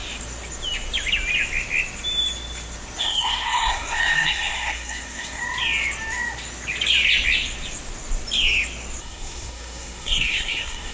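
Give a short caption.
Morning outdoor field recording: birds chirping and calling in short separate phrases.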